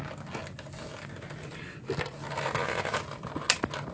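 Clear plastic toy packaging crinkling and rustling as hands work a doll out of it, with a few small clicks.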